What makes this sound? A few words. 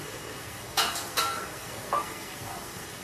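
kitchenware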